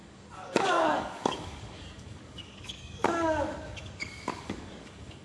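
Tennis rally on a hard court: sharp pops of the ball coming off racket strings, a handful of strokes a second or more apart. A player gives a short grunt that falls in pitch on two of the shots, about half a second in and again midway.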